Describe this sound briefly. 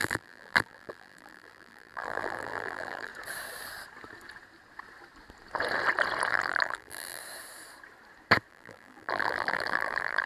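Scuba diver breathing through a regulator underwater.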